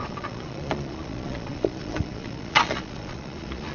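Scattered light clicks and taps of a speedometer cable end being handled and fitted into the scooter's front-wheel speedometer drive, with a sharper click about two and a half seconds in and another near the end.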